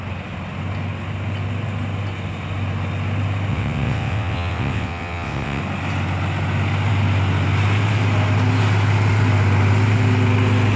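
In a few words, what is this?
dump truck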